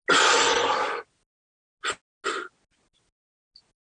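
A man breathing hard from the exertion of a kettlebell workout. One long, heavy breath comes about a quarter second in and lasts about a second, then two short, quick breaths follow about two seconds in.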